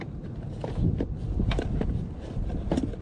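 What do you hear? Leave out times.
Wind rumbling on the microphone, with a few sharp knocks and clicks scattered through it.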